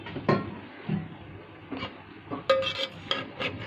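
Steel slotted spoon knocking and scraping against a steel cooking pot while stirring chunks of potato and chicken: scattered metallic clinks with brief ringing, coming thickest about three seconds in.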